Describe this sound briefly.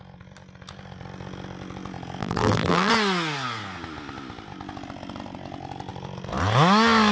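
Husqvarna 560 XP two-stroke chainsaw limbing a fallen spruce. It revs up in about nine short bursts to cut branches and drops back to a steady idle between cuts.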